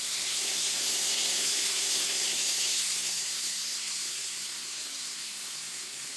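Model trains rolling along the layout's track: a steady high hiss of small wheels on rail, with a faint motor whine in the first few seconds. It fades steadily from about three seconds in as the trains move away.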